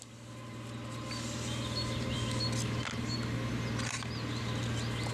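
Outdoor ambience fading in: a steady low hum with faint, short bird chirps. Around the middle come two light clicks about a second apart as plastic paint bottles are handled in their cardboard box.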